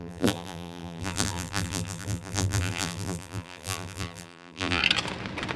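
Keyboard typing: a quick, irregular run of sharp clicks, with a short break about four seconds in, then faint hiss and a few more clicks, as of text being typed out.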